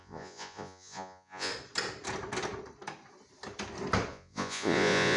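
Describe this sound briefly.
Clicks and knocks as the steel bowl and whisk of a stand mixer are fitted and locked in place.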